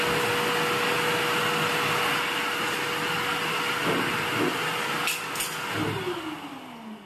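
1200-watt Inalsa Homeasy WD10 wet-and-dry vacuum cleaner running as a blower: a loud rush of air over a steady motor whine. About five and a half seconds in it is switched off, and the whine falls in pitch as the motor winds down, with two clicks just before.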